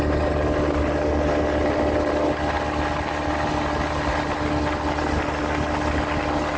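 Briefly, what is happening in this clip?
Speedboat engine running at speed, with rushing water and spray against the hull and wind on the microphone.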